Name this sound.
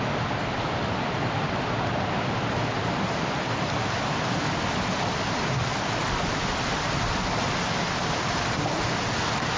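pouring water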